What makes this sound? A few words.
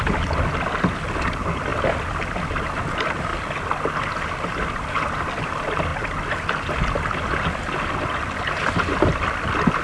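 kayak paddling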